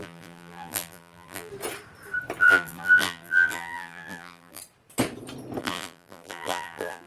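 Metal spoon and fork clinking and scraping against a ceramic bowl while mixing rice, with a run of sharp clinks about two and a half to three and a half seconds in that ring briefly at the same pitch, over a low steady hum.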